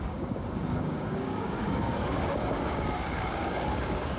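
Caterpillar propane (LPG) forklift's engine running as the forklift drives.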